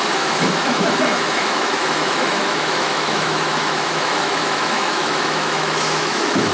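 Steady rushing noise with a low hum, over which come a few dull thumps of kicks and bodies landing on the training mats. The loudest thump comes about six and a half seconds in.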